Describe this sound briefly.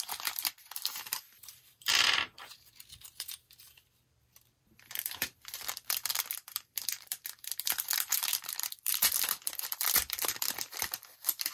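Clear cellophane plastic bags crinkling and being torn open, in three long bouts of crackling.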